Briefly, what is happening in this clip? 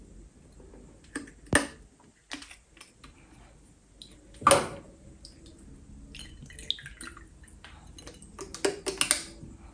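Glassware and bottles handled on a table.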